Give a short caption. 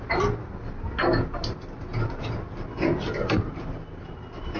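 A few short scrapes and knocks of a white plastic water-pipe fitting being handled against a chiselled hole in a plastered wall.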